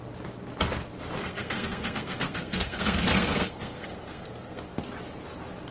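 Utility knife blade slicing through packing tape on a cardboard box: a click, then a couple of scratchy cutting and rubbing sounds that grow louder before dying away, followed by quieter handling of the box.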